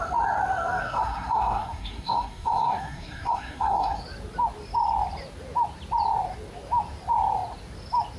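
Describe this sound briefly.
A bird calling in the background.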